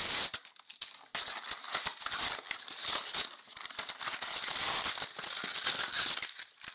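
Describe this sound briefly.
Close-miked crinkling, crackling and tearing of a Pez dispenser's cardboard and clear plastic blister packaging being opened by hand, with scattered clicks and taps.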